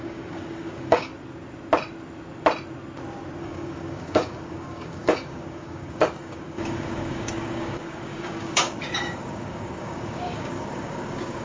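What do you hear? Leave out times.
Chinese cleaver chopping tofu and chillies on a plastic cutting board: a series of sharp knocks at irregular intervals, about eight in all, over a steady low hum.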